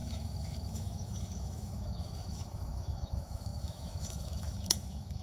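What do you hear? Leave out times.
Dry twigs and sticks snapping and knocking as they are broken and laid onto a small kindling fire: a few sharp cracks.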